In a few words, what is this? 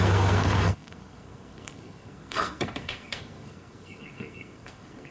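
power window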